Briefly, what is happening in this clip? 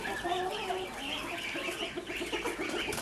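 A flock of chickens clucking, many short calls overlapping.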